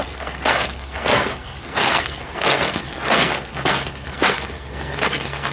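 Footsteps crunching on a pebble and gravel beach at a steady walking pace, about one and a half steps a second.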